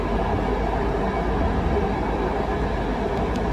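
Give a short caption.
Passenger train running along the rails: a steady rumble of wheels on track, with a few sharper clacks from the wheels now and then.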